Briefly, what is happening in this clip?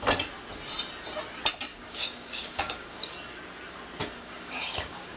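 Kitchen utensils and cookware handled on a counter: a string of irregular metallic clinks and knocks, about a dozen in all.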